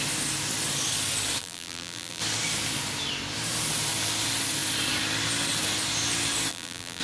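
Steady low hum of a running engine or motor, its pitch wavering slightly, with a high hiss over it. Short, high, falling chirps come every second or so. The hum and hiss drop away suddenly at the very end.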